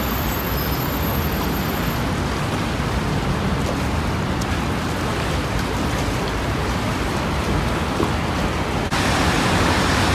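Steady rushing outdoor noise with no distinct events, in which wind, flowing water and distant traffic cannot be told apart. It jumps abruptly to a louder, brighter hiss about nine seconds in.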